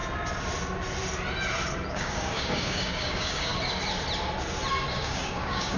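Dry lentils being pushed and raked by hand across a steel plate while being picked over, a repeated soft rasping scratch, a little more than twice a second. Faint bird chirps sound in the background.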